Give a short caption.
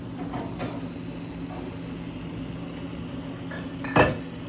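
Light clinks and knocks of ceramic mugs and a metal whipped-cream dispenser over a steady low hum of cafe equipment.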